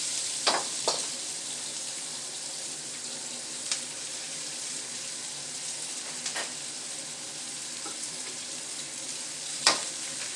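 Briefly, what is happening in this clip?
Bean sprouts sizzling in a hot wok on a commercial wok burner.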